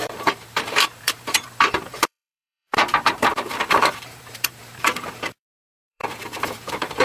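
Rapid clicks, taps and scraping of a hand tool working screws out of a Suburban RV furnace's sheet-metal housing, metal on metal. The sound is broken twice by a moment of dead silence.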